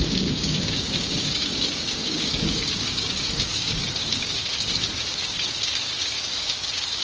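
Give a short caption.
Heavy rain pouring down.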